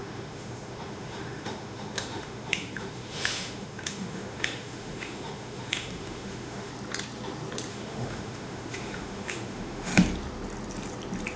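Eating by hand: wet clicks and squelches of fingers mixing white rice with fish curry on a plate, and of chewing. They come irregularly, with one louder click about nine and a half seconds in.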